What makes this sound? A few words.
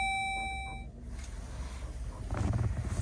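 car chime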